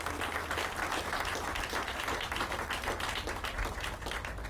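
Audience applauding steadily, many hands clapping at once, dying away near the end.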